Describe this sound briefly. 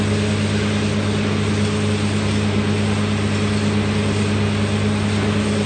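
Truck-mounted borewell drilling rig running with a steady, loud engine drone, while water gushes and splashes out of the borehole around the drill pipe. The bore has struck water at such high pressure that the crew cannot carry on drilling.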